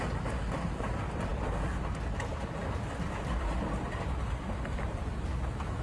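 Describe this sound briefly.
Glacial river in full flood, its water rushing steadily, with heavy rain and wind gusting on the microphone that add a deep rumble.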